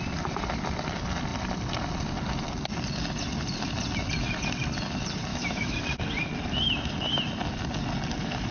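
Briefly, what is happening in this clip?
Steady hiss of a camping gas stove under a simmering pot, with birds chirping in short rising-and-falling notes now and then.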